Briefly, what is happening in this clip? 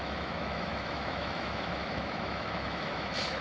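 Caterpillar C13 six-cylinder diesel of a 2010 Kenworth T800 dump truck running steadily, with a few short high hisses along the way.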